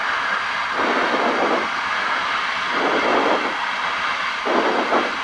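Steady cockpit hiss of a gliding Cessna 172 heard through the headset intercom, with the pilot's breathing into his headset microphone coming through as a soft rush three times, about every second and a half: fast, stressed breathing on short final.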